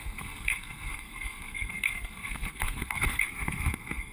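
Skis sliding and swishing through snow during a run, with several short sharp scrapes, the loudest about three seconds in.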